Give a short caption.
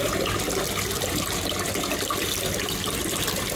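Aquarium water trickling steadily over a constant low hum.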